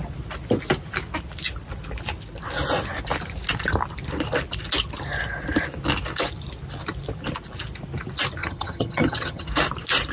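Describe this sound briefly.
Close-miked eating sounds of tilapia in coconut milk with rice: chewing, with many irregular sharp wet mouth clicks and smacks.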